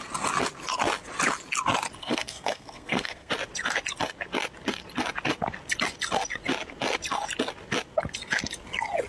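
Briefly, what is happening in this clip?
Shaved ice being chewed close to the microphone.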